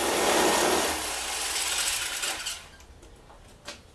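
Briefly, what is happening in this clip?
Electric jigsaw (Mondial) sawing through a hardwood board.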